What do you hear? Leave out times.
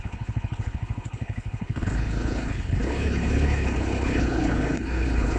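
Dirt bike engine running steadily at low revs.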